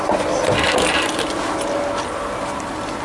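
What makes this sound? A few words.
charging plug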